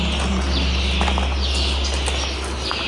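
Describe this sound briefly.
Small birds chirping in quick, repeated short calls over a steady low rumble.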